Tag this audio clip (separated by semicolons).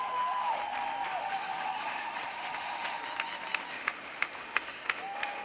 strike; women; street